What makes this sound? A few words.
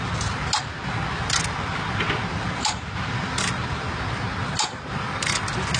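pulley puller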